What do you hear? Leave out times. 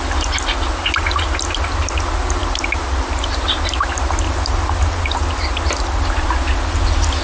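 Small birds pecking and cracking sunflower seeds at a feeder.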